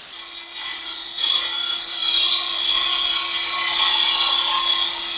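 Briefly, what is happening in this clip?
A turning tool cutting a spinning cocobolo duck-call blank on a wood lathe, a dry scraping hiss in three spells.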